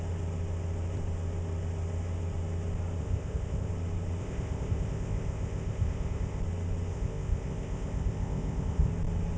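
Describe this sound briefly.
Tow boat's engine running steadily under load while pulling water skiers, with wind and churning wake water.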